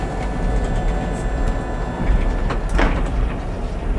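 Oslo tram running along the track, heard from the driver's cab: a steady low rumble of the wheels on the rails with a steady whine over it that cuts out a little under three seconds in, and a short clatter about three seconds in.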